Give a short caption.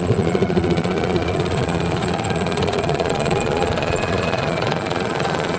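M1A1 Abrams tank on the move: the whine of its AGT1500 gas turbine, rising and falling in pitch, over the dense clatter of its tracks on gravel.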